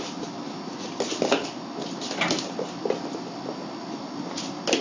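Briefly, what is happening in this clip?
A cat's claws scratching and scrabbling on a hardwood floor as it plays, in irregular scratches and light taps, a few of them louder.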